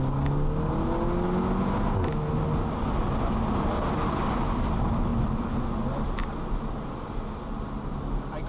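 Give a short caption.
ABT-tuned Audi S3 Sportback's turbocharged four-cylinder heard from inside the cabin over road noise. It accelerates hard through the gears several times, the revs climbing and dropping at each upshift. Short exhaust burps, a "fart" or "burp", come at the gear changes.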